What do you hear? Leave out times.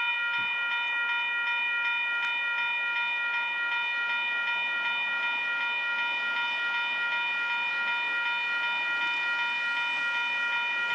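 Railway level crossing warning bells ringing in one steady, unbroken ring, signalling an approaching train.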